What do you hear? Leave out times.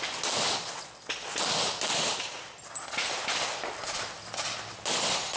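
Pistol shots fired in quick pairs and short strings, each with a short echo, with brief pauses between strings.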